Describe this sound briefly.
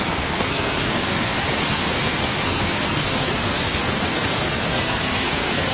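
Steady loud rushing noise.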